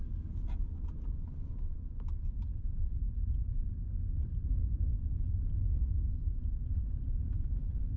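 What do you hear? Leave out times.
An off-road SUV heard from inside the cab, driving slowly over a rutted dirt trail. Its engine and tyres make a steady low rumble, with scattered clicks and knocks as it rolls over the rough ground.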